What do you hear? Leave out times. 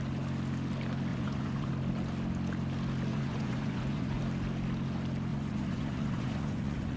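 Minn Kota electric motor of an Old Town Sportsman 106 kayak running at cruising speed with a steady hum, water rushing and splashing along the hull through the chop.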